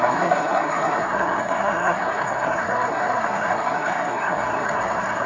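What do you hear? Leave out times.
Model truck sound unit (Multi Function Control Unit 56511) through its small speaker: four short beeps.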